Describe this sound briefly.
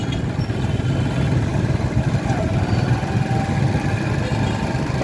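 Motorcycle engine running steadily on the move through busy street traffic.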